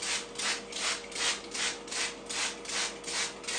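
Hand trigger spray bottle pumped again and again, about two short hissing sprays a second, soaking a microfibre mop cloth with cleaning solution.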